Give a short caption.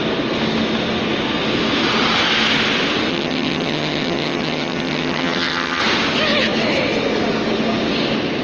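Rolling-carpet ski slope machine running with a steady rushing noise and a low hum.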